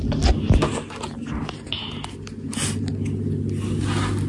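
Phone microphone handling noise as the phone is picked up and moved: a few knocks and rubs in the first second, the loudest just under a second in, then faint rustling and a low steady hum.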